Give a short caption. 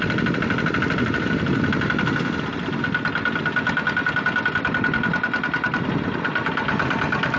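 Kubota two-wheel walking tractors' single-cylinder diesel engines running steadily with a fast, even chug.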